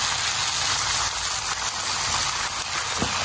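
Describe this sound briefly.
Whole red snappers frying in a pan of hot oil, with a steady sizzle. A steady low hum runs underneath.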